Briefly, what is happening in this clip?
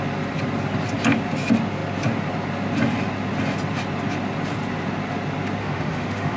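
Light metal clicks and knocks as a pump impeller is fitted onto a repaired motor shaft in a metal lathe.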